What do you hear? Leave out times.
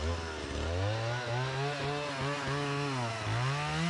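Chainsaw cutting through a fallen tree, running at high revs with its pitch sagging and recovering as the chain bites into the wood.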